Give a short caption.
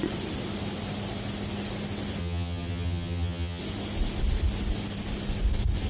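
Steady high-pitched chorus of insects trilling without a break, with low gusts of wind buffeting the microphone now and then.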